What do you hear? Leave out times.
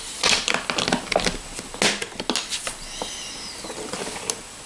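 Plastic LEGO bricks being handled and pressed onto a plate: irregular clicks and small clattering taps throughout.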